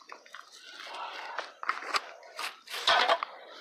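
Rustling of a paper bag and a soft cooler bag being handled, with a few sharp clicks about two seconds in and a louder knock about three seconds in as the bottle and can inside are moved.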